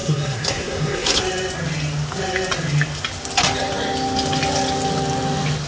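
Breaded fish fillets sizzling in hot oil in a frying pan, with a few sharp clicks of a metal utensil against the pan as the fillets are turned and lifted out.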